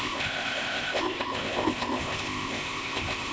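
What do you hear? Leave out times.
Atomic U300 3D printer running a print.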